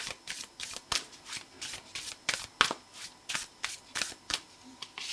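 A deck of cards being shuffled by hand: a rapid, irregular run of papery flicks and snaps that stops near the end.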